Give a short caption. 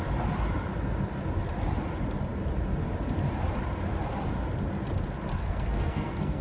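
Road and engine noise heard from inside a moving car's cabin: a steady low rumble of tyres and engine.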